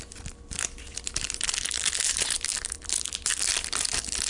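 A baseball card pack's wrapper being torn open and crumpled: dense crinkling and crackling that starts about a second in, grows busier, and stops abruptly at the end.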